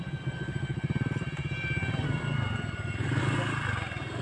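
Motor of a radio-controlled F-22 Raptor model jet running in flight: a steady high whine over a fast low throb. It swells a little about three seconds in.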